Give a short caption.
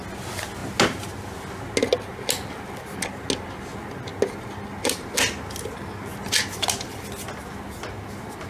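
Irregular light clicks and knocks from a black plastic plug adapter being handled and pushed into a wall socket.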